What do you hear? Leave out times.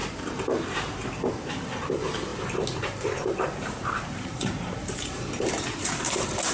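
Chewing and mouth sounds of a person eating fresh spring rolls of rice paper, steamed fish and fresh herbs, with scattered small clicks as the food and dishes are handled.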